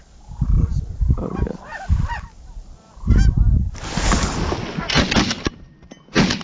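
Geese honking as a flock comes in low. About five seconds in, a quick string of shotgun blasts, four or five shots, as the hunters fire on the flock.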